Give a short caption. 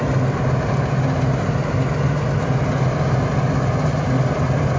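A John Deere tractor's diesel engine running steadily, with scattered crackles on top.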